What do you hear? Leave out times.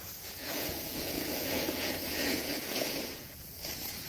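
Snowboard sliding down a groomed piste, its edge scraping the packed snow in swells that rise and fall with each turn, with wind rushing over the microphone.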